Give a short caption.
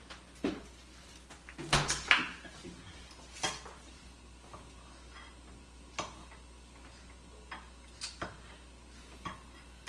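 Kitchen clatter.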